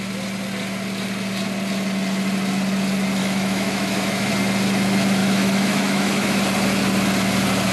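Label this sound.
tractor engine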